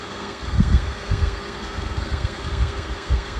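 Low, uneven rumble with irregular soft bumps and a faint steady hum underneath.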